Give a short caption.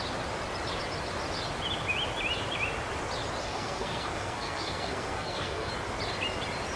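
Steady rush of flowing river water with songbirds chirping and trilling again and again over it.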